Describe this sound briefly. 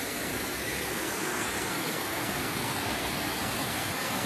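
Mountain stream and waterfall rushing steadily over rocks.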